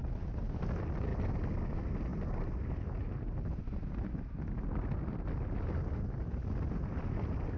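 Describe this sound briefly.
Wind buffeting the microphone of a camera mounted on a hang glider in flight: a loud, steady rumble of rushing air, heaviest in the low end.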